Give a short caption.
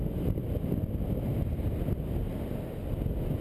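Airflow rushing loudly over the microphone of a camera on a paraglider in flight, a steady rush that swells in stronger gusts several times.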